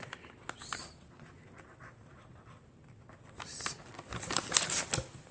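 Pen writing on paper: soft scratching strokes, with louder scratches and taps about a second in and again from about three and a half seconds in.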